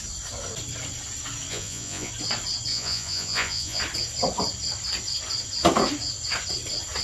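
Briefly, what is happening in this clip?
Crickets chirping in the night: a steady high trill throughout.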